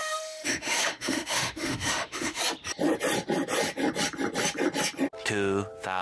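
A random orbital sander runs for a moment and stops. Then a hand paint scraper is pulled in quick repeated strokes, about three a second, rasping paint off a pine drawer frame. Near the end a deep, exaggerated narrator's voice comes in.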